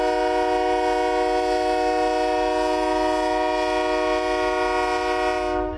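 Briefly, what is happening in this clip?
A BNSF diesel locomotive's multi-tone air horn sounds the grade-crossing signal: long, long, short.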